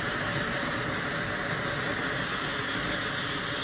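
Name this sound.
fountain firecracker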